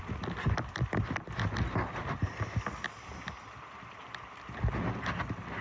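Hail and rain pelting hard surfaces: many sharp ticks and clatters over a steady hiss of rain. The hits are thickest in the first three seconds and come again around five seconds in, with low thumps underneath.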